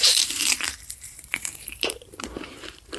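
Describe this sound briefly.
Close-up eating sounds: a person chewing crunchy food, with bites and wet crackling, in several separate stretches.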